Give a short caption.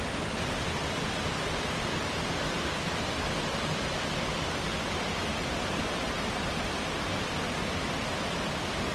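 Torc Waterfall, a tall cascade falling down a stepped rock face onto boulders, giving a steady, unbroken rush of falling water.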